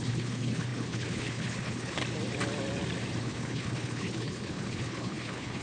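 Hot tub jets running: a steady pump hum under churning, bubbling water, with the spa's waterfall spout pouring.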